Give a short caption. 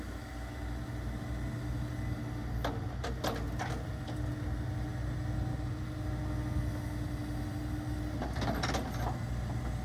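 2015 Takeuchi TB269 midi excavator's diesel engine running steadily while its hydraulics swing the machine and work the boom and bucket.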